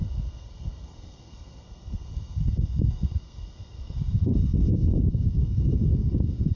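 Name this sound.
wind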